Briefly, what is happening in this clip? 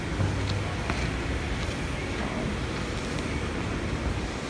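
Steady background noise of a large indoor exhibition hall, with faint footsteps on a concrete floor.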